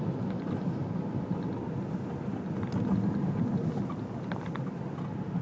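Steady low road and engine noise of a car driving across a bridge deck, heard from inside the cabin.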